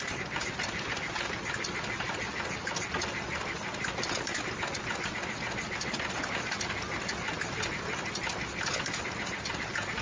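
John Deere single-cylinder hit-and-miss stationary engine running, with occasional sharper firing bangs a few seconds apart amid steady lighter ticking.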